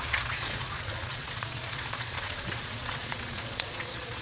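Small dried anchovies (ikan teri) frying in hot oil in a pan: a steady sizzle with scattered crackling pops, and one louder pop near the end.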